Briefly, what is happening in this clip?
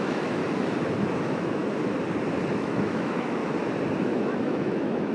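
Ocean surf washing up a sandy beach: a steady rushing wash of waves at the waterline.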